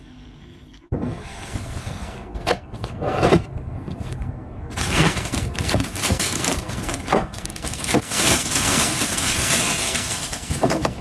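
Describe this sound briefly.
Close handling of a new turntable and its packaging: rustling of plastic and foam wrapping, with frequent clicks and taps as parts are handled.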